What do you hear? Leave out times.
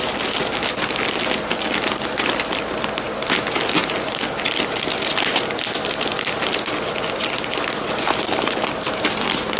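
Newspaper rustling and crinkling under Chihuahuas' paws as they walk and scramble across it.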